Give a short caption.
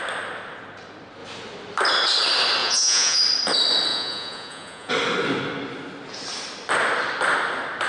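Table tennis ball clicking back and forth off the table and rubber-faced bats in two rallies, each hit a sharp tick with a short high ping.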